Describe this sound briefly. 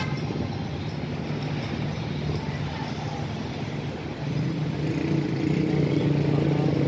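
City street traffic: cars and motorbikes running past at an intersection.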